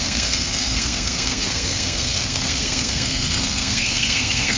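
Plaza floor fountain jets spraying water upward, a loud, steady hiss of rushing water.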